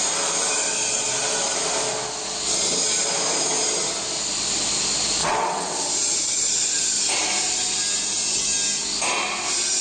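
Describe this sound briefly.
Vibratory feeder tray set to 30% on its controller, running with a steady rattling buzz as grain shakes along the tray and pours off into a sack.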